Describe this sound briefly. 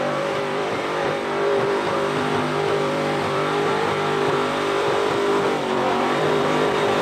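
A vehicle's engine held at high revs during a burnout, its drive tyres spinning in a cloud of smoke.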